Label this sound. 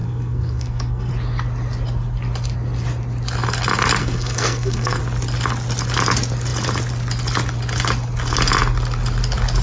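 kitten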